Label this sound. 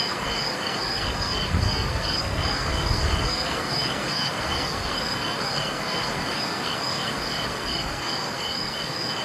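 cricket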